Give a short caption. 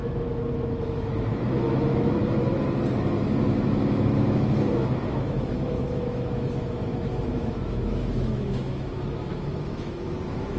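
A 2007 Mercedes-Benz Citaro G articulated bus, its OM457 diesel and ZF Ecomat six-speed automatic running steadily at road speed in fifth and sixth gear.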